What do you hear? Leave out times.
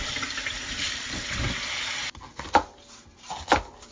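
Kitchen tap running into a sink while something is rinsed under it, with small knocks and splashes.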